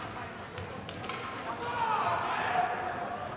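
Echoing ice-rink ambience with voices calling out, a couple of sharp stick-like knocks about a second in, and a louder shout whose pitch falls around the middle to late part.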